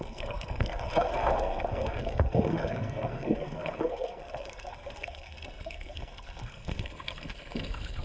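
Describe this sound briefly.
Muffled underwater water noise picked up by a submerged camera.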